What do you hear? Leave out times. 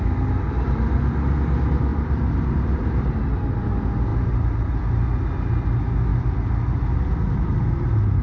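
Semi-truck's diesel engine running steadily at low revs while the rig is slowly reversed.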